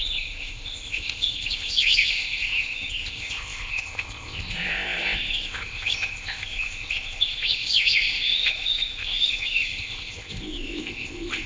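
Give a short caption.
Birdsong: a chorus of small birds chirping and singing.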